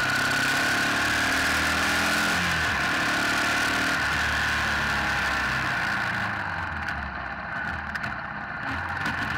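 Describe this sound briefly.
Yamaha XT225's single-cylinder four-stroke engine running at road speed, its pitch climbing and dropping as it works through the gears, under a steady rush of wind.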